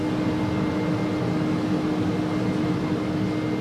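Steady electrical hum, one constant low tone over an even hiss, unchanging throughout.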